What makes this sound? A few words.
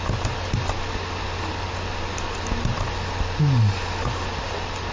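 mouse click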